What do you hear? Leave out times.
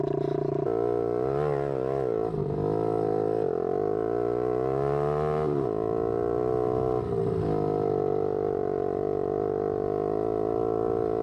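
Off-road motorcycle engine running close by, its revs rising and falling.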